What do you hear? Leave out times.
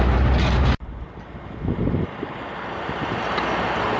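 Stunt scooter on concrete.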